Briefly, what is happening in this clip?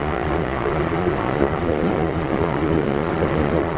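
Kintetsu 1233 series electric train running at speed, heard from inside the car: a steady rumble of wheels on rail under the thin whine of its Hitachi GTO-VVVF inverter and traction motors, which climbs slowly in pitch.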